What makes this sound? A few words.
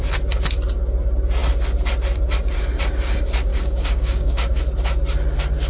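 scissors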